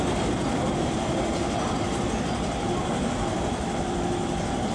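MTR M-Train at an underground platform behind platform screen doors: a steady, unbroken rumble and hum from the train, with faint held tones over it.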